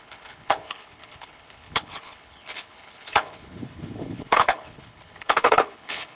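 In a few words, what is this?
water splashing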